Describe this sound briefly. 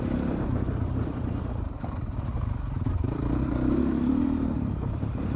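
2013 Honda CRF450R's single-cylinder four-stroke engine running on a dirt trail, heard from a helmet-mounted camera.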